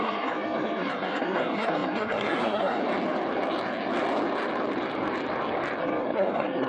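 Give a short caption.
Avro Vulcan XH558's four Rolls-Royce Olympus turbojets: a loud, steady jet rush as the delta-wing bomber flies away.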